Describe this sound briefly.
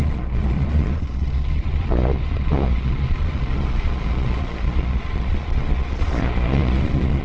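Wind rushing and buffeting over the microphone of a camera carried on a moving bicycle: a loud, steady noise heaviest in the low end.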